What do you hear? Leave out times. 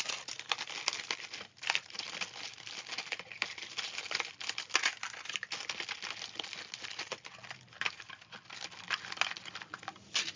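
School-supply packaging crinkling and rustling under hands, with many small clicks and knocks as items are handled and set down.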